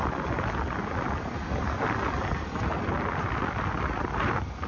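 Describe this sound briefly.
Wind buffeting the phone microphone on a moving motorcycle, a loud rumbling rush with road and vehicle noise underneath.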